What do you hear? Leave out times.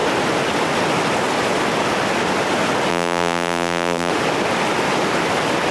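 Steady, loud rush of whitewater pouring down a steep rock slide rapid on the Tallulah River.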